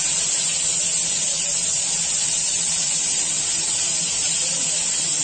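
Whole bombil (Bombay duck) fish frying in shallow oil in a pan over a full gas flame: a steady sizzling hiss.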